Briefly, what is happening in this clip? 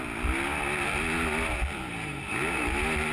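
Motocross bike engine racing hard, the revs climbing and dropping again and again as the rider goes through the gears over the track.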